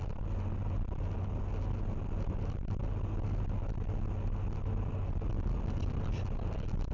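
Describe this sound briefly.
Steady low rumble of a car's engine and tyres at motorway speed, heard from inside the cabin.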